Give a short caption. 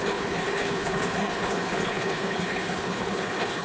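A conveyor running steadily: an even machine hum with a light rattling clatter and a thin high whine held throughout.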